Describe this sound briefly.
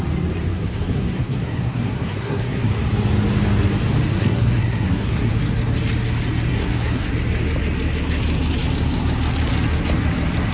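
A motor vehicle's engine running steadily with a low hum.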